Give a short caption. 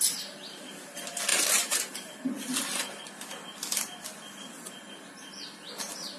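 A metal spoon scooping cornflour from a plastic jar and tipping it onto a plate: irregular scrapes and light clicks of spoon against jar, with short rustles.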